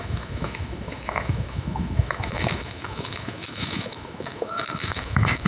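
Soft, irregular crunching and crackling of dry leaves and gravel, starting about two and a half seconds in.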